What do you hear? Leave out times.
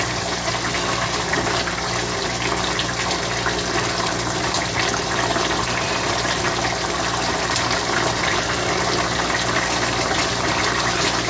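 Papaya and sardine broth simmering in a wok on a gas burner, a steady bubbling hiss, with a few light clicks of a metal spoon against the pan.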